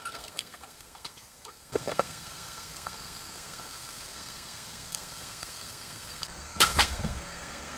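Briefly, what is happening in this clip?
Dry twigs cracking and snapping as they are broken and packed into a stainless-steel fire pit, in a quick run of sharp cracks.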